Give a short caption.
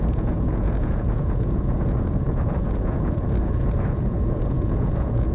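Steady road noise from a moving camera: heavy wind rumble on the microphone with a continuous rattle, and a few faint steady tones, unchanging throughout.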